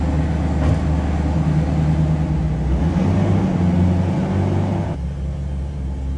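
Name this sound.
car engine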